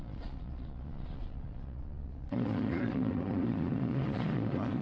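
Bus engine running, heard from inside the passenger cabin as a steady low rumble with road noise. About two and a half seconds in it steps up to a louder, steady engine hum with a strong low note.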